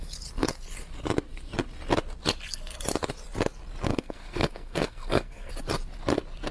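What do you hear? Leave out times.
A person biting and chewing a block of frozen ice.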